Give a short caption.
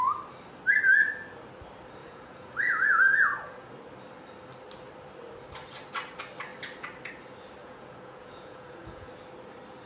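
A young African grey parrot calling in short bursts: whistles that slide down and up in pitch, squawks and clicks.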